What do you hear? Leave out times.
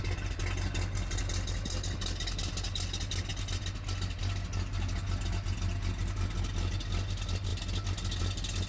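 The 440 cubic-inch big-block V8 of a 1969 Dodge Charger R/T idling steadily, heard at the exhaust, its note low and even.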